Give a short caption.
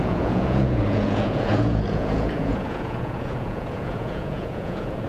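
Road traffic.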